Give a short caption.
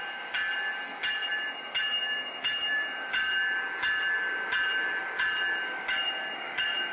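Union Pacific diesel locomotives rolling slowly past with a low rumble.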